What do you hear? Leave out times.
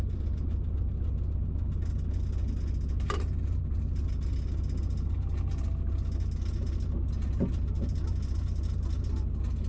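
A fishing boat's engine running steadily as a low drone, with a few sharp knocks now and then.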